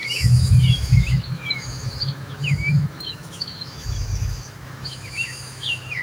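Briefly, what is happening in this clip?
Small birds chirping in short, repeated calls.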